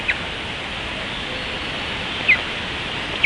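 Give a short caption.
Small woodland birds calling over a steady hiss: scattered short high chirps.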